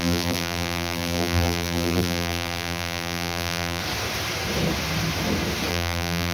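Heavy rain falling steadily, an even hiss of downpour on street and paving, with a few brief low rumbles about one and a half seconds in and again around four and a half to five and a half seconds in.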